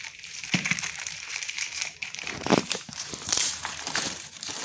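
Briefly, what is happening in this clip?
Plastic shrink-wrap crinkling and tearing as it is pulled off a stack of paperback books.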